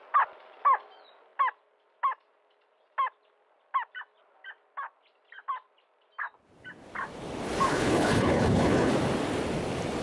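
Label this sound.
bird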